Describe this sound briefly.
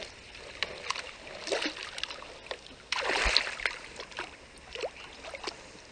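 Shallow seawater splashing and sloshing as a set net with fish in it is hauled and handled by someone wading, in irregular bursts over a low steady wash.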